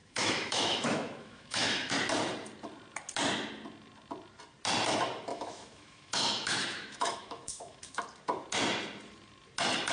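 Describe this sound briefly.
Wood chisel driven into a timber with quick repeated blows, in short bursts of a few strikes with brief pauses between, chopping out waste at a marked line beside a mortise.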